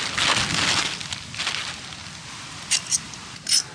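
Tent pole sections clattering against each other as a folded bundle is pulled apart, then a few sharp clicks about three seconds in as the sections snap together into a pole.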